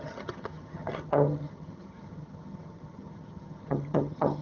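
Handling of boxed gear on a wooden workbench, mostly quiet room tone. A single sharp knock comes about a second in, and two short soft knocks come near the end.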